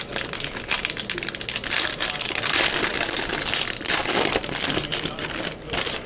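Silver foil wrapper of a basketball trading-card pack being torn open and peeled back by hand: an irregular run of crinkling rustles, loudest about two and a half seconds in and again a second and a half later.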